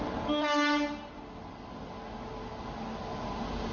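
Electric locomotive's air horn sounding one short blast, under a second long, as the WAP-7 rolls in alongside the platform. The steady rumble of the arriving train runs on under and after it.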